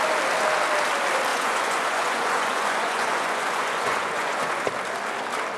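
Audience applauding, steady at first and easing off slightly near the end.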